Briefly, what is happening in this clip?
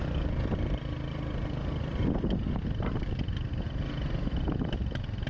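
Engine of the vehicle being ridden in, running steadily at low speed with rattling from the body, heard from inside.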